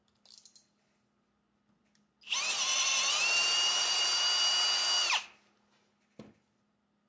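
Cordless drill with a gold twist bit drilling through a metal frame bracket held in a bench vise, a high steady whine for about three seconds; it speeds up slightly just after starting and then stops abruptly. A single sharp knock follows about a second later.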